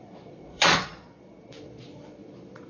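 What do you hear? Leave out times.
Plastic toy dart guns firing suction-cup darts: some light plastic clicks.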